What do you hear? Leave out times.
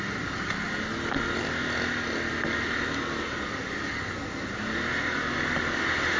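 ATV engine running under the rider, its pitch rising and falling as the throttle changes.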